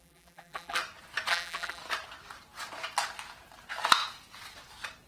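Cardboard packaging crackling and scraping as a plastic vacuum nozzle is handled in its cardboard sleeve, with scattered clicks of plastic against cardboard. It starts about half a second in, and one sharp click a little past the halfway mark is the loudest.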